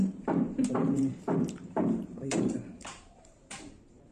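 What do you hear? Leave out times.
A person eating cooked river snails.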